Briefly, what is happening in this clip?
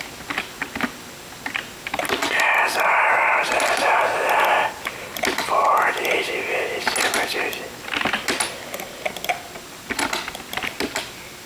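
Irregular clicking of typing on a computer keyboard close to the microphone.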